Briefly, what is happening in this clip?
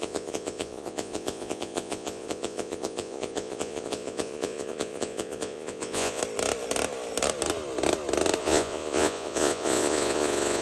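McCulloch 125 Super Pro two-stroke chainsaw idling evenly.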